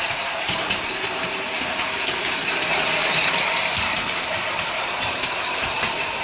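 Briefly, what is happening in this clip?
Toy trolley's DC electric motor and gearing running steadily on a reproduction Lionel 1903 chassis as it rolls along 2 7/8-inch gauge track. It makes a steady gear whine with scattered clicks from the wheels on the rails.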